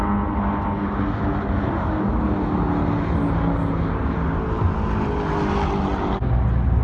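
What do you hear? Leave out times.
Lexus IS F's V8 through an X-Force cat-back exhaust on stock headers, the car driving on a racetrack: its engine note falls in pitch as it goes by at a distance.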